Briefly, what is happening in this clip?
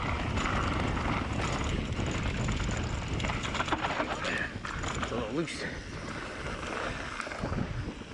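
Wind buffeting the camera microphone and knobby tyres rolling over a dirt singletrack on a moving electric mountain bike, with short knocks and rattles from the bike over bumps.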